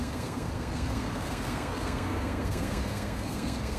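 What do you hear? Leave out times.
Steady mechanical noise with a low hum, even in level, from the car wash bay's running equipment.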